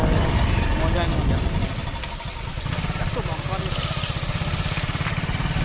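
Motorcycle on the move: a heavy low rumble of the engine and wind on the microphone, dipping briefly about one and a half seconds in. Faint voices come through underneath.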